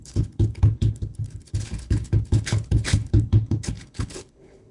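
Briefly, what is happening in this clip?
Hands working cookie dough on parchment paper: a few light clicks and a knock.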